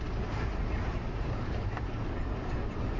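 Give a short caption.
DAF lorry driven at about 60 mph, heard inside the cab: steady engine and road rumble with scattered rattles and knocks.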